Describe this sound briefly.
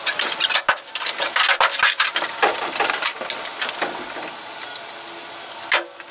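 Hand tools clicking and scraping on metal as bolts are worked loose inside a stripped car body, in irregular short spells with pauses between.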